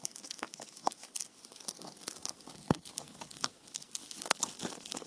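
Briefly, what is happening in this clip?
Rabbit chewing dry hay close to the microphone: a fast, continuous crisp crunching, with a few louder snaps of stems scattered through.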